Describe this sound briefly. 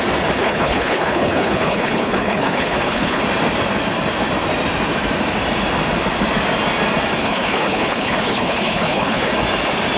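Freight train of tank cars and covered hopper cars rolling past close by: a steady, loud noise of steel wheels on rail with clickety-clack over the rail joints.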